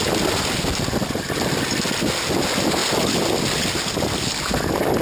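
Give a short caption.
Water splashing and churning as a hooked shark thrashes at the surface beside the boat, in several loud surges, with wind rushing on the microphone.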